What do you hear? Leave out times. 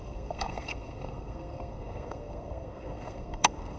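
Riverside water and wind noise with a faint steady hum. A few small sharp clicks sound over it.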